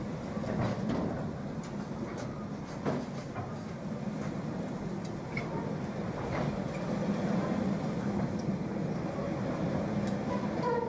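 Freight train of bogie aggregate hopper wagons rolling past close by: a steady heavy rumble with irregular wheel clicks over the rail joints and a few short squeaks near the end.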